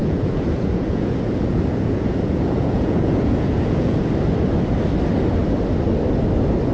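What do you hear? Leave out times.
Ocean surf breaking over rocks and washing up a sandy beach: a steady low rush of waves.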